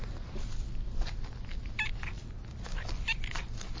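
A grey cat giving short meows while being stroked, one about two seconds in and more near the end, over a steady low rumble.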